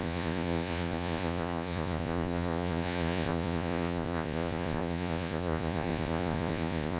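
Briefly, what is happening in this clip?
Wind buffeting the microphone at the open window of a moving passenger train, mixed with the steady running noise of the train on the track.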